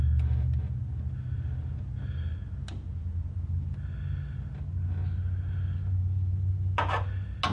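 Handling noise as the camera is worked in close: soft rubbing and breathing over a steady low hum, with two short, sharp scrapes near the end.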